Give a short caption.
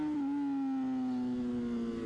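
Honda CBR600RR inline-four engine heard from the rider's seat under hard riding. It climbs in pitch as it accelerates, drops sharply at each upshift, and sinks more slowly as the throttle closes, several times over, with a low rush of wind underneath.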